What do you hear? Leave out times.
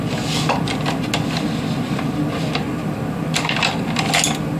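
Paintbrush handles clicking and rattling against each other in a crowded brush holder as a thin brush is picked out: a few scattered light clicks.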